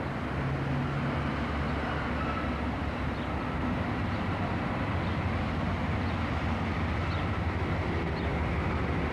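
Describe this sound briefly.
InterCity HST led by a Class 43 diesel power car, its engine running steadily as the train draws slowly into the platform, growing louder as it comes nearer.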